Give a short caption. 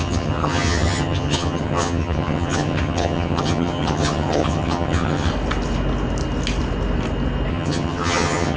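Close-up eating sounds: a person chewing mouthfuls of rice and buffalo curry eaten by hand, with scattered small clicks and a few dull thumps.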